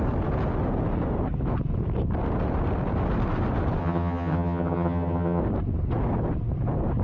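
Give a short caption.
Wind buffeting the microphone: a steady, low rumbling rush.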